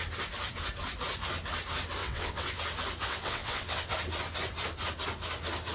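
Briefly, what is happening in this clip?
Dried parsley flakes being sprinkled by hand: a faint, rhythmic rubbing in quick, even strokes.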